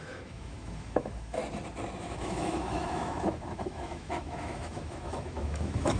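Paint pen tip rubbing along a ruler's edge on a plastic inner fender liner as a trim line is marked, with a few light clicks.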